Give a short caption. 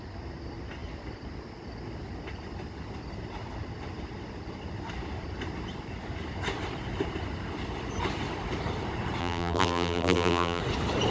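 EXO commuter train of bilevel coaches passing below.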